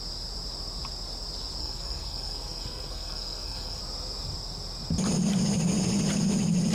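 Insects chirping in a steady high-pitched drone. About five seconds in, the sound changes abruptly to a different, higher insect chorus joined by a low hum and scattered light clicks.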